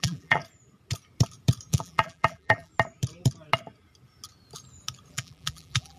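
Cylindrical stone roller knocking down on a flat stone grinding slab, crushing raw mango slices for chutney: quick sharp knocks, about four a second, with a short lull a little past the middle.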